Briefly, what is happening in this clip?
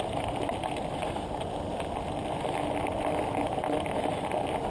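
Bicycle tyres rolling on a loose gravel track.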